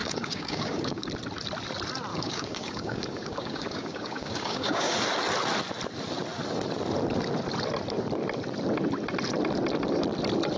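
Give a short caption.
Water sloshing and splashing around an elephant wading through swampy water, with wind buffeting the microphone and many scattered clicks and knocks.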